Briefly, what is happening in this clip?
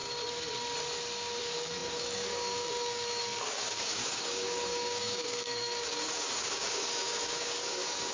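Bissell Helix Turbo bagless upright vacuum running with a steady motor whine, its suction noise swelling and easing as it is pushed back and forth over carpet, with crunchy debris rattling up the nozzle. One sharp click late on.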